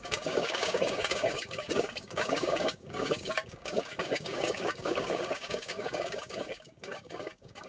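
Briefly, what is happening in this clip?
Gas bubbling up through thick mud in a mud volcano.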